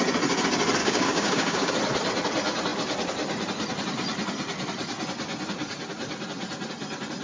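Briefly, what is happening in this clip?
Battery-powered toy trains' motors and wheels running on plastic track, a rapid rattling buzz that fades steadily as the train runs away.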